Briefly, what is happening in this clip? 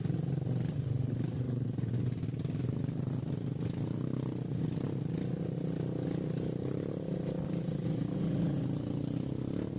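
Habal-habal motorcycle engine running steadily and loudly at riding speed, with small rises and dips in pitch as the throttle changes.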